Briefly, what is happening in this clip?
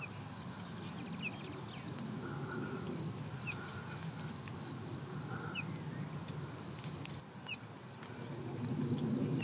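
A meadow insect chirring without a break in a fast, even pulse, high-pitched. A soft low sound swells and fades beneath it.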